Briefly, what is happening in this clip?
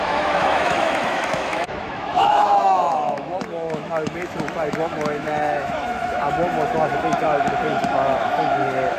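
Football crowd in a stadium stand: many fans shouting and chanting together.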